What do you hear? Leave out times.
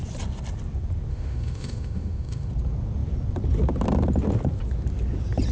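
Small clicks and rattles of fishing tackle being handled in a kayak.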